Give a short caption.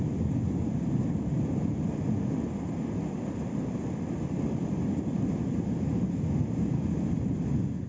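Water rushing out of a dam's sluice gates and pouring over a concrete weir: a loud, steady, deep rush.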